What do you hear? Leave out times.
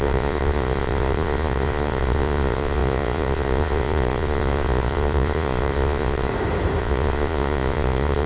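Car heater blower fan running steadily inside the cabin: a constant rush of air through the dashboard vents over a low hum.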